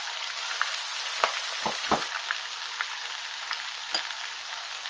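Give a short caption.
Chopped onions frying in hot vegetable oil in a pot, a steady sizzling hiss.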